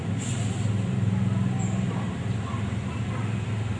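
Steady low background hum, with a brief hiss about half a second in.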